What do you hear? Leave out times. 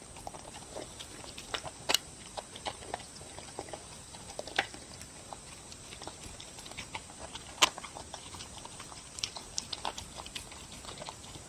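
A dog eating wet soup from a bowl: irregular lapping and chewing with scattered clicks against the bowl, a few of them sharper and louder.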